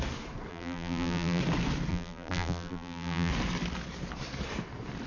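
Close-miked hands crushing and squeezing reformed gym chalk blocks in loose powder, a gritty, crunchy crumbling that comes in repeated swells with a few sharp cracks.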